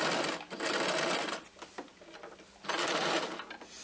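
Domestic sewing machine stitching a hem with a wide hem foot, in short runs: two close runs in the first second and a half, a pause of over a second, then another short run near the end.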